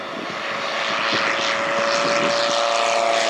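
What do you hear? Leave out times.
Engine and propeller of a radio-controlled aerobatic model airplane making a low pass.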